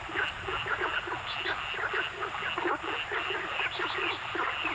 Zhonggua Rd., 桃米里 - Ecological pool
Bird sounds, Frog sounds
Zoom H2n MS+XY